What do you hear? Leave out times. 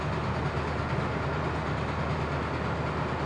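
Heavy truck engine idling steadily.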